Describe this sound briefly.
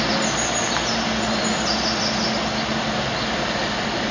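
An engine running steadily, a low even hum with no revving.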